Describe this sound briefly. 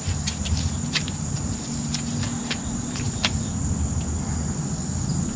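Steady high-pitched insect trill over a low background rumble, with scattered faint clicks from handling a hydraulic flaring tool and copper tubing.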